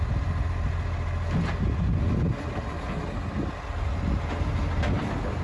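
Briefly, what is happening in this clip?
Side-loading garbage truck's diesel engine running steadily while its hydraulic side arm grips, lifts and lowers wheelie bins, with several sharp clunks of the bins and arm.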